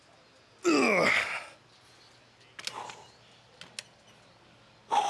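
A man's loud strained groan, falling in pitch, about half a second in, from the effort of curling 70-pound dumbbells, followed by shorter breathy grunts. A few sharp clicks come from the dumbbells.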